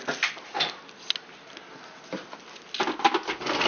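Knocks and clatter of a plastic blender jar being handled and set on its base. A little before the end the countertop blender switches on and runs steadily, churning a thick mixture.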